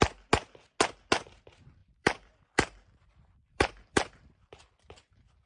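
Handgun shots fired in quick pairs during a USPSA course of fire: eight loud shots in four pairs, each pair about a third of a second apart, followed by a few fainter reports near the end.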